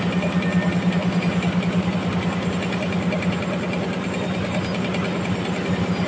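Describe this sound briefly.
Large band sawmill running and sawing through a big trembesi (rain tree) log.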